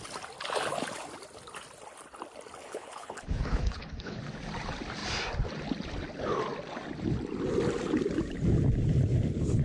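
River water sloshing and splashing close to the microphone, with wind on the microphone; about three and a half seconds in the sound turns suddenly muffled and rumbly and grows louder toward the end.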